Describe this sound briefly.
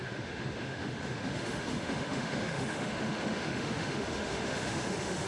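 Freight train of open gondola wagons rolling past at close range: a steady rumble and clatter of wheels on the rails, with a faint high ringing tone held through it.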